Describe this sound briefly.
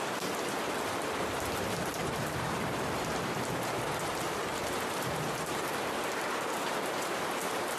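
Gentle rain falling steadily, an even hiss with now and then a single drop ticking out more sharply.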